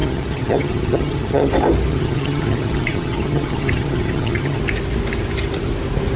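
A cat eating soft canned salmon from a small ceramic saucer: faint wet chewing and licking with scattered small clicks, and a few louder smacks about a second and two seconds in, over a steady low hum.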